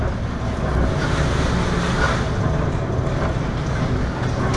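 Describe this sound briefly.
A ship pounding through heavy storm seas.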